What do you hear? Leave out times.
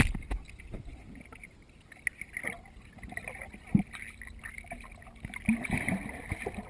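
Pool water sloshing and splashing at a camera half underwater as a dog swims close by, with a few sharp knocks against the camera.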